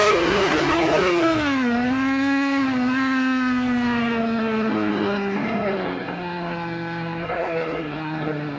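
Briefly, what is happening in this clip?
Onboard sound of a superbike racing motorcycle at speed.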